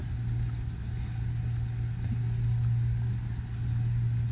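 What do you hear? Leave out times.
Steady low rumble with a few faint light ticks over it.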